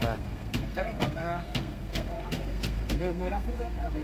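Low steady rumble of a heavy truck's engine idling under people talking, with a scatter of sharp clicks.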